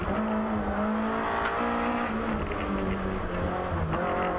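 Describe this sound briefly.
BMW M3 E30 Group A rally car's four-cylinder engine heard from inside the cockpit, driven hard: it revs up repeatedly, with sharp drops in pitch at each gear change and falls and blips on braking, over a steady road and drivetrain rumble.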